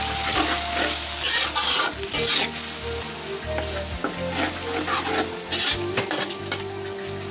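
A metal spatula stirring and scraping chicken pieces in a large aluminium wok, in a sizzling sauce of chilli powder and water. The louder scrapes come at about one and a half seconds in and again near six.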